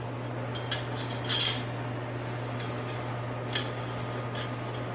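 Metal curtain hooks clinking and sliding on a curtain rod: a few light metallic clicks, about a second in, around a second and a half, near four seconds and at the end, over a steady low hum.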